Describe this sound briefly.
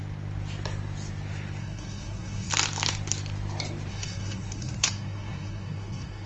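Coleus leaves being handled and torn back by hand.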